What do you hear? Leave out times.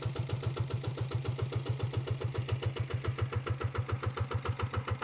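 Kubota two-wheel hand tractor's single-cylinder diesel engine running steadily while it pulls through paddy mud, with a rapid, even chugging beat.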